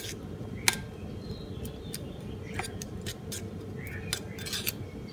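Metal spoon stirring a thick chili dipping sauce in a ceramic bowl, making light irregular clicks as it taps and scrapes against the bowl. A faint steady hum runs underneath.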